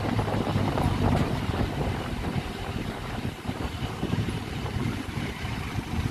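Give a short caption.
Engine and road noise of a vehicle driving along a road, heard from its side window, with wind rushing at the microphone.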